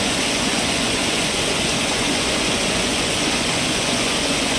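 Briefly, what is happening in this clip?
Fountain water falling and splashing in a steady, unbroken rush.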